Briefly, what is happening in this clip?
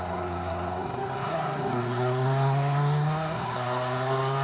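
Subaru BRZ's flat-four boxer engine, fitted with unequal-length headers and a full aftermarket exhaust, running at full throttle under load on a hub dyno. Its note climbs steadily in pitch from about 2,700 rpm toward 6,800 rpm as the run goes on.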